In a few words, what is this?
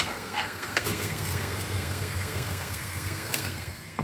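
frying food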